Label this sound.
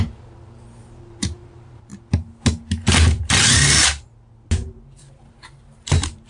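power drill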